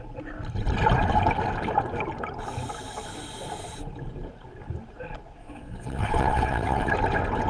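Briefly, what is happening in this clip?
Scuba diver breathing through a regulator underwater.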